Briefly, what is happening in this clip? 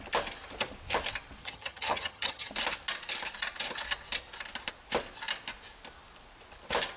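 Clicking, scraping and knocking of a lock nut being threaded onto a PVC male adapter and tightened against a breaker panel's knockout.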